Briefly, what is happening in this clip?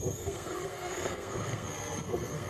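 Align T-Rex 550E electric RC helicopter flying 3D aerobatics: a high, thin motor whine that wavers in pitch and a lower rotor hum, swelling and fading as the model manoeuvres.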